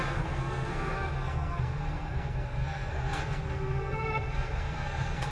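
City bus running: a steady engine and road rumble with no sudden events.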